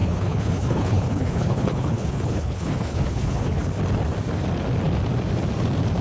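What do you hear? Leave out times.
Storm surf: rough sea surging and breaking over rocks along a jetty, with strong wind buffeting the microphone as a steady low rumble.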